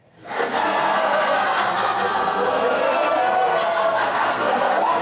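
Laugh track: many people chuckling and laughing together, coming in about half a second in and holding at a steady level.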